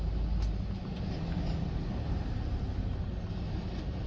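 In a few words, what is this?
truck engine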